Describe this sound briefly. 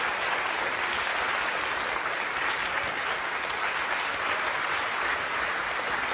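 Large lecture-hall audience applauding: steady, sustained clapping.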